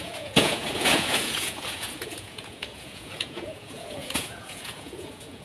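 Machete chopping into a banana plant: a handful of sharp, separate chops, the strongest about half a second and half a second in, with faint bird calls between them.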